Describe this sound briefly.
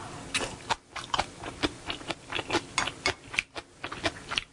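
Close-miked eating of Korean sausage stew and rice: irregular chewing and mouth smacks, with short clicks of a metal spoon and chopsticks against the bowls.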